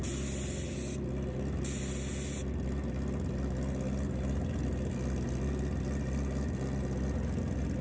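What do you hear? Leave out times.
An engine running steadily at one unchanging speed, like idling, throughout.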